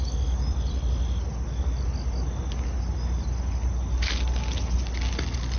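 Insects chirping in tall autumn grass: a steady high trill with short repeated chirps, over a steady low rumble. About two-thirds of the way through comes a brief cluster of sharp clicks.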